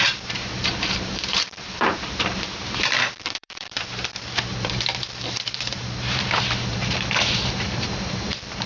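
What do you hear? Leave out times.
Clear adhesive book tape and its backing being handled, peeled and pressed onto a book spine: irregular crackling and rustling with a few sharper clicks, over a steady low hum.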